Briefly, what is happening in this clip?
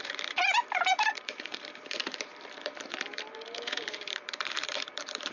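Screws being driven by hand into the plastic bottom cover of an electric pencil sharpener: small clicks and taps.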